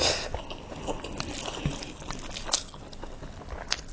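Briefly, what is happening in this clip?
Close-miked chewing of rice and buffalo-meat curry, with frequent sharp, wet mouth clicks and smacks and a few louder, longer bites.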